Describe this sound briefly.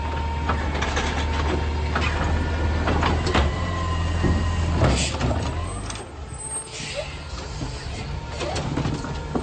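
Automated side-loader garbage truck lifting a plastic recycling cart with its hydraulic arm and dumping it into the hopper. The truck's engine runs under a steady hydraulic whine that comes and goes. Several loud clanks come as the cart knocks against the truck while it is shaken out.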